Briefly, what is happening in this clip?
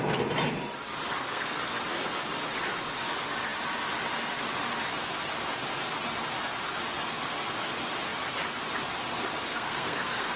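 Steady hiss and rumble of bottling-line machinery in a wine factory.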